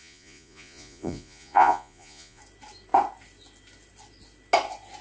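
A utensil knocking against a frying pan four times, a second or so apart, as wilted spinach is stirred into cooked gammon and onion.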